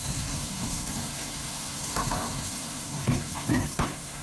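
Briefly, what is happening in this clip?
Kitchen tap running into a sink as dishes are washed, with a steady low hum underneath. Bowls and a pan knock and clink against the sink a few times.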